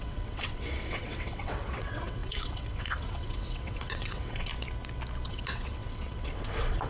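Close-miked chewing of macaroni pasta, with scattered short clicks from a metal fork scooping food on a ceramic plate.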